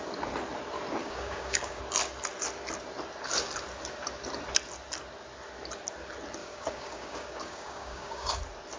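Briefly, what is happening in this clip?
A person chewing and crunching food close to a clip-on microphone, with irregular sharp crunches and clicks.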